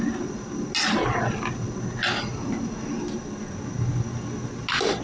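A metal slotted spoon stirring liquid in an aluminium pan, with three short scrapes or knocks of the spoon against the metal, the last and loudest near the end, over a low steady hum.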